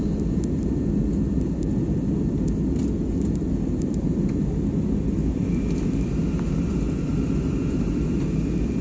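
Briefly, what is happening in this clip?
Steady cabin noise of an Airbus A320neo in its climb after takeoff: a loud, even roar of the engines and the airflow past the fuselage, with a faint high whine drifting in and out.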